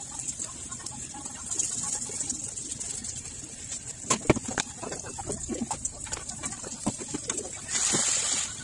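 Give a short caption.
Pork belly cubes sizzling in a nonstick frying pan, a steady high hiss with frequent sharp pops and spatters.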